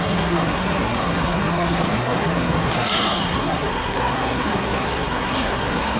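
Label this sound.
folding machine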